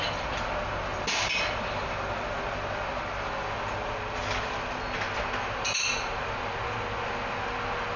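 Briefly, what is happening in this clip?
Kitchen clatter: scattered sharp clinks and knocks of pots and utensils, some in quick pairs, over a steady low hum.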